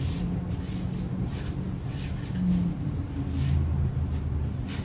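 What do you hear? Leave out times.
A hand rubbing vegetable oil over a countertop in faint, repeated strokes.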